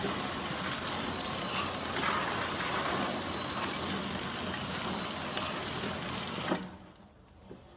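Horizontal flow wrap packaging machine running with a steady mechanical noise, then stopping abruptly with a short knock about six and a half seconds in.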